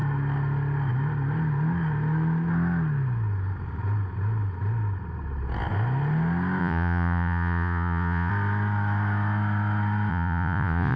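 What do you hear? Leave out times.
Junior racing quads (youth ATVs) running flat out, their small engines revving.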